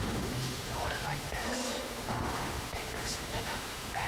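Hushed, whispered speech, with a couple of faint sharp clicks in the middle.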